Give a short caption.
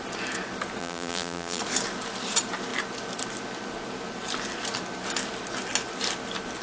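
Orange clear slime packed with foam beads (floam-style) being squeezed, folded and pressed by hand.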